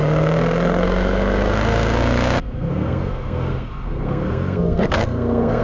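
Mercedes C63 AMG's 6.2-litre V8 heard through its exhaust with the secondary cats and resonators deleted: accelerating with the pitch climbing for nearly three seconds, then lifting off with the note dropping and burbling. A couple of sharp cracks come about four and a half seconds in as the engine builds again.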